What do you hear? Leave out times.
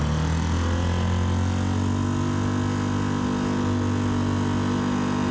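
Mercury 3.5 hp single-cylinder four-stroke outboard motor driving a small boat.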